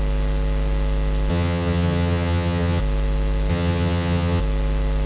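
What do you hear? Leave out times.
Steady low electrical mains hum with its overtones and a faint hiss, and no other sound.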